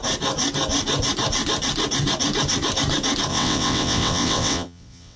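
Flat hand file rasping quickly and evenly across a PVC pipe coupling, taking material off its edge so an SO-239 connector can sit flush. The filing stops about four and a half seconds in.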